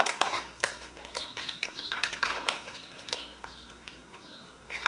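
Kitchen scissors snipping through cooked lobster shell, with shells cracking: a run of sharp, irregular cracks and crunches, several a second.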